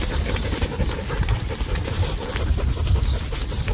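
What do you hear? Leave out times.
Sheep rustling and pulling at a pile of loose hay, a steady run of small crackles and clicks over a constant low rumble.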